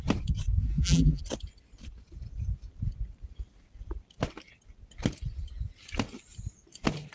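A folded cloth slapped down again and again onto a thick flatbread baked in hot sand, knocking the sand and ash off its crust. The sharp slaps come once early, then about one a second through the second half.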